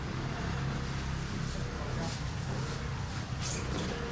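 Steady low rumble of an idling truck engine, with one sharp knock about four seconds in.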